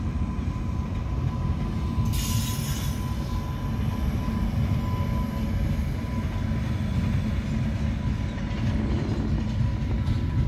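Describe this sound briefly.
Freight train of covered wagons hauled by a WAG-9 electric locomotive passing close by: a steady rumble and clatter of wagon wheels on the rails.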